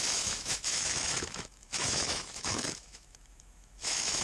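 Crinkly rustling and crunching from a cat moving, picked up right against its body by a GoPro it wears. The noise comes in bursts of about a second, with a quiet spell about three seconds in.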